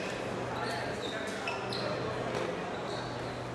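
Shuttlecock (featherball) play on an indoor court: a sharp knock just after the start, then several short high squeaks of shoes on the hall floor, over a steady murmur of voices echoing in the large hall.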